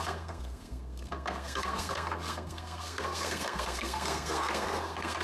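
Metal tongs scraping and clicking against a skillet as bucatini is tossed through a cheese sauce, with the pan shifted on the stove grate.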